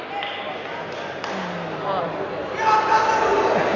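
Voices in a large sports hall: a few faint calls and a low voice near the middle, then a raised, held shout in the last second, with the hall's echo.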